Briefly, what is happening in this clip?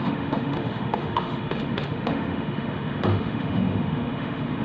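Small bowls and spoons clicking and tapping against a stand mixer's bowl as sugar, flour and other dry ingredients are tipped in.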